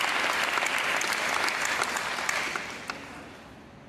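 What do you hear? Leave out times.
Audience applauding in a gymnasium.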